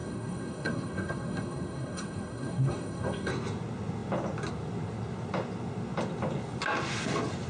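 Small, irregular metallic clicks and ticks from the paper carriage of a 1949 R.C. Allen Model 75 mechanical adding machine as its knob and parts are handled and worked by hand, with louder clicks near the end.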